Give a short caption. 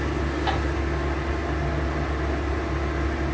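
A steady low mechanical hum, with two or three faint clicks of a metal ladle against the steel wok of broth.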